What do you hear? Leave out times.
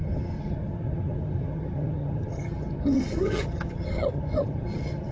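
Steady low hum of a car idling, heard from inside the cabin.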